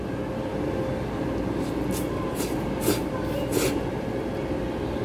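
Noodles being slurped off chopsticks in four short sucking slurps in the middle of the stretch, over a steady low room hum.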